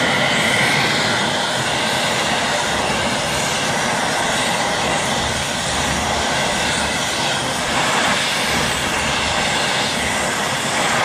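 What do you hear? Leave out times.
Gas torch flame hissing steadily as it heats seized shafts in a cast-iron lathe quick-change gearbox.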